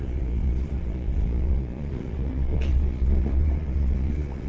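Low, uneven background rumble, with a single sharp click about three seconds in.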